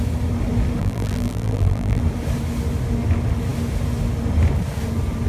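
Outboard engines of a 41-foot center-console boat running steadily under way, a low rumble with a held hum, mixed with wind and water rushing past.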